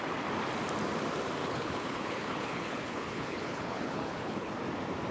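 Ocean surf washing over a rock ledge: a steady rush of white water.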